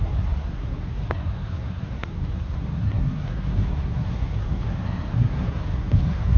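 Thunderstorm: a low rumble of thunder over a steady hiss of rain, with a few sharp ticks.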